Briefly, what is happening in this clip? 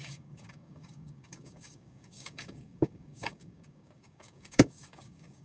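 Handling of paper and a photo on a desk: soft rustling and a few sharp taps.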